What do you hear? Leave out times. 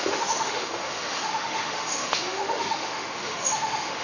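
Forest background of birds and insects.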